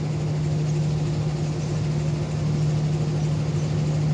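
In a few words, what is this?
diesel locomotive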